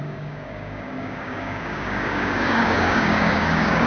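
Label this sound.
vehicle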